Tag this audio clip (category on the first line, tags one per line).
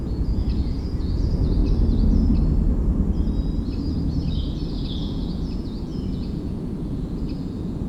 Soundscapes > Nature
Dendrophone
soundscape